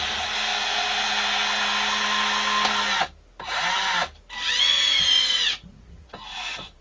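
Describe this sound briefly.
12 V DC gear motors driving the T8 lead-screw actuators of a 3D-printed RC excavator's arm, boom and bucket, still ungreased.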